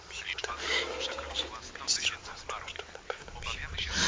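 A man whispering, in short, broken phrases.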